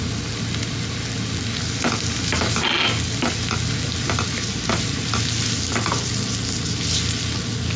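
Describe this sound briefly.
Chicken breast, onion and mushrooms sizzling in a frying pan while a wooden spoon stirs them.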